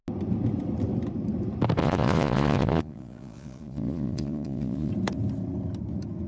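Car driving, heard from inside the cabin: a steady engine and road rumble, with a louder rushing noise for about a second around one and a half seconds in. It cuts off abruptly near the end.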